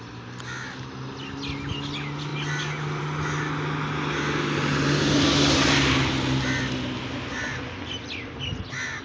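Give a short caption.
Crows cawing over and over, in short calls at irregular intervals.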